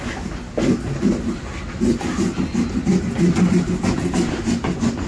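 A kitchen knife sawing into a pumpkin's shell: a fast run of short rasping, scraping strokes, some with a dull low thud, as the pumpkin is cut open for carving.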